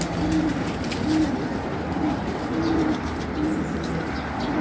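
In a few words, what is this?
pigeon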